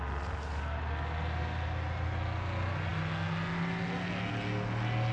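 A truck passing on a nearby road: a steady engine drone with tyre noise, its engine note rising and the sound swelling toward the end.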